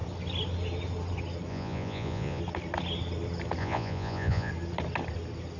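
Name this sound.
bird net handling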